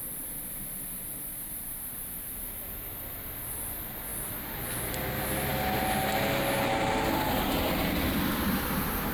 哭泣湖自然生態園區, Mudan Township - Birds and Traffic sound
Beside the road, The sound of Birds, Mountain road, Traffic sound